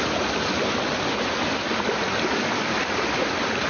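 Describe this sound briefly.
Water of a small forest waterfall rushing and splashing over rock boulders close to the microphone.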